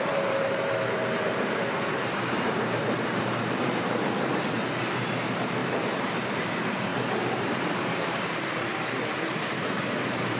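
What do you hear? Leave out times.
Model IRT Redbird subway train running on a layout's track: a steady hiss and rumble of the running trains, with a murmur of voices behind it.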